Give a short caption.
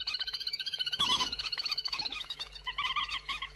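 Recorded call of the cuốc biển, a moorhen-like waterbird, played as a trapping lure.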